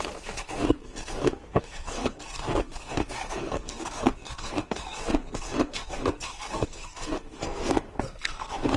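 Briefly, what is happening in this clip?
Soft crushed ice being bitten and chewed in big bites close to a clip-on microphone: a dense, continuous run of quick crunches.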